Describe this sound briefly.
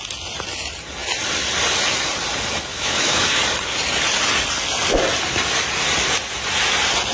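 Dry leaf litter crackling and rustling in irregular bursts as a Komodo dragon pulls and tears at a wild boar carcass.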